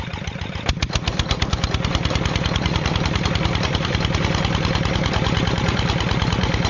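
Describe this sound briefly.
A small engine running steadily with a fast, even chug.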